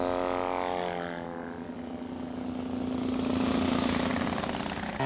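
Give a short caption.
Several vintage racing motorcycles accelerating through a bend, the engine pitch rising as they pull away.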